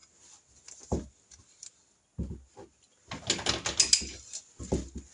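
Socket ratchet clicking in short runs as it is swung back and forth, tightening the oil pressure relief valve body into an engine crankcase, with a dull knock about a second in and another near the end. The clicks are densest between about three and four seconds in.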